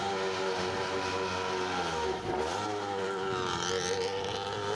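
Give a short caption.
Peugeot 207 rally car's engine running at low, fairly steady revs as the car drives slowly.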